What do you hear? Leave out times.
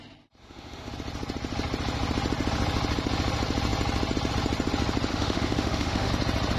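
Homemade engine-driven circular sawbench running and ripping mahogany, its engine heard as a steady rapid pulse, with a higher whine from the blade as it cuts.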